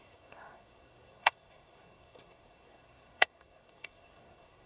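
Two sharp clicks of tableware being handled, about two seconds apart, then a fainter click.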